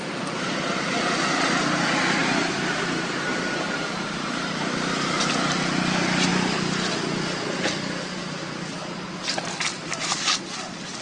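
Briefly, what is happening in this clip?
Outdoor background of road traffic at a distance, swelling and fading a few times as vehicles pass.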